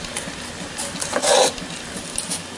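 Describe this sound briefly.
Scattered light taps, clicks and rustles of cardboard and craft pieces handled on a work table, with a few sharper knocks.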